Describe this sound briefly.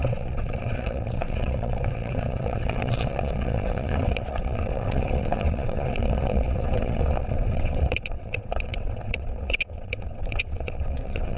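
Cyclocross bike ridden hard over rough, muddy grass, heard through a handlebar-mounted camera: a steady, loud rumble of riding noise.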